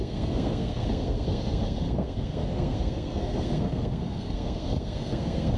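Wind buffeting a body-worn action camera's microphone: a loud, steady low rumble.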